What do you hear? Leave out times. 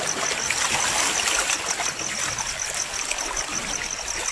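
Night lakeshore ambience: a steady wash of lapping water under an evenly pulsing high trill of night insects.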